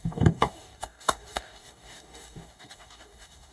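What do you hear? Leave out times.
Ink blending tool dabbed and rubbed along the edges of scrapbook paper: irregular soft taps and scratchy rubs.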